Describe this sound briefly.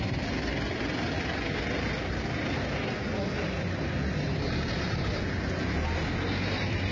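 Indistinct voices mixed with vehicle engine and traffic noise.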